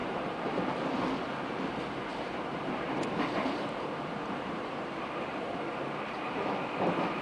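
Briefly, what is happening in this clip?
Rotem-built Korail 5000-series (311000-series) electric train on Seoul Subway Line 1 running at speed, heard from inside the car: a steady rumble with wheels clicking over rail joints.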